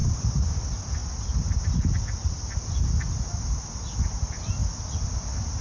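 Steady high-pitched chorus of cicadas in the trees, under gusty wind rumbling on the microphone, which is the loudest sound. A few short faint bird chirps.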